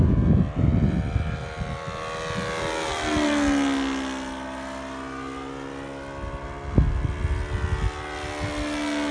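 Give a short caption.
Saito FG-21 single-cylinder four-stroke gasoline engine of an RC Christen Eagle biplane, swinging a 15x8 propeller. It is throttled up for takeoff.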